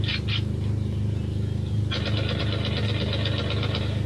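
A steady low engine hum, with two short bursts near the start and a fast, even ticking that starts about halfway through.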